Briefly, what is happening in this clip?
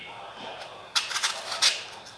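Kitchen knife peeling the skin off a green apple.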